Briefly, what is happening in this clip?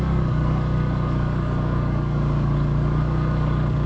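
Honda EU30i inverter generator's single-cylinder four-stroke engine running steadily on its first start, just after the pull start.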